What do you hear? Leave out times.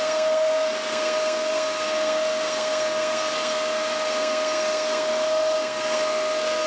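Vacuum cleaner running steadily, fitted with a hose and brush nozzle, a constant whine over a rushing hiss. Its pitch rises slightly now and then.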